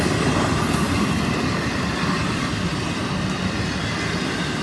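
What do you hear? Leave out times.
Loaded autorack freight cars rolling past on a curve: a steady rumble of wheels on rail.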